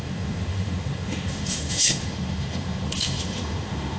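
Trading cards sliding against each other as the front card of a hand-held stack is moved to the back: a short swish about two seconds in and a fainter one just after three seconds.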